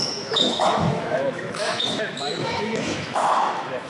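Cricket balls bouncing and knocking off bats in the indoor nets: a few sharp knocks, with short high squeaks and voices echoing in a large hall.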